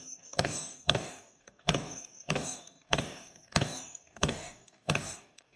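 Glock 19X 9mm pistol firing a string of single shots, each crack followed by a short echo, spaced about half a second to a second apart. The shots stop a little past four and a half seconds in, when the last round of the magazine is fired and the slide locks back.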